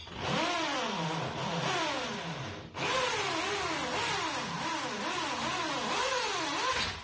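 Corded electric drill boring into the wall, its motor pitch rising and falling again and again. It stops briefly about three seconds in, then runs on and stops shortly before the end.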